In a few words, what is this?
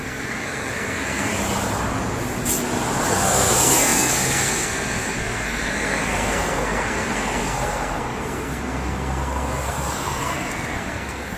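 road traffic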